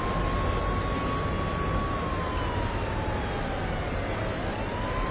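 A siren wailing slowly over a steady low rumble of traffic. The tone holds, sinks over about two seconds, then climbs back quickly and holds again.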